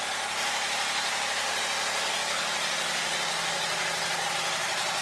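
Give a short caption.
Harley-Davidson Street Bob's 114 cubic inch Milwaukee-Eight V-twin idling steadily through aftermarket exhaust pipes, just after a start.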